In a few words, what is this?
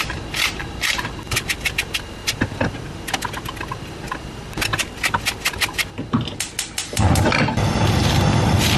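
scissors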